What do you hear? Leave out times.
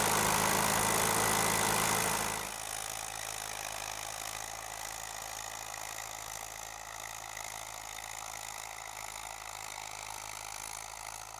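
Someca 715 TD tractor's diesel engine running steadily while pulling a tillage implement across a field.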